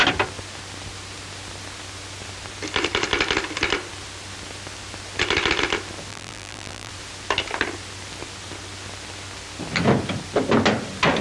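Short bursts of clicking and metallic rattling, five or so clusters a few seconds apart, from a pistol being handled and worked. A steady low hum runs underneath.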